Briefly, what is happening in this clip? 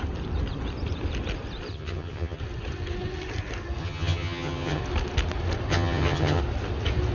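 Large rubber wheels of a dog-pulled mountainboard rolling over a concrete sidewalk.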